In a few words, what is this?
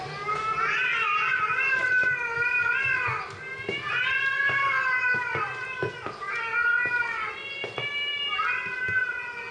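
cat meow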